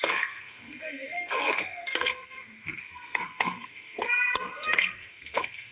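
Sliced onions frying in oil in a metal pot, stirred with a metal spatula: irregular scraping strokes against the pot over a sizzle, with a sharp metal click about four seconds in.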